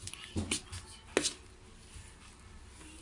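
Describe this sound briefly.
Metal spoon stirring a thick flour and banana batter in a stainless steel bowl, with a few scattered clinks of the spoon against the bowl.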